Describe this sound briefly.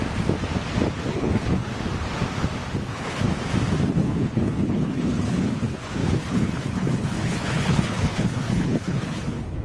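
Ocean surf breaking and rushing, a steady wash of noise, with gusts of wind buffeting the microphone in an uneven low rumble.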